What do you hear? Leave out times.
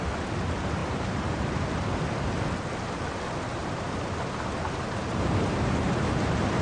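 Heavy typhoon rain pouring down.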